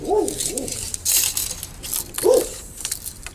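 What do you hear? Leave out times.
Hands working with wooden boards and a tape measure.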